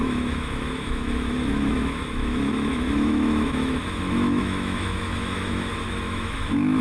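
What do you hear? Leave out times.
Dirt bike engine running and revving up and down as it is ridden over a rough forest track, heard from the rider's helmet.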